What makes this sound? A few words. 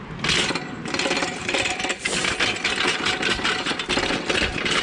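bandsaw mill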